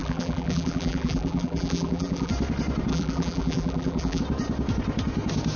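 Xplorer Z200II motorcycle's SOHC engine idling steadily, with an even beat of about a dozen exhaust pulses a second.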